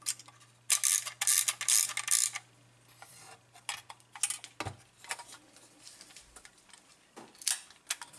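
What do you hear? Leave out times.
Clicks and small mechanical rattles of a LOMO Lubitel 166B twin-lens reflex camera being handled, its film-winding knob, back latch and lens rings turned and set.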